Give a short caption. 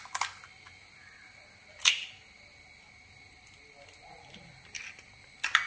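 A knife tapping and cracking open a chicken egg's shell: a string of light, sharp clicks at irregular intervals.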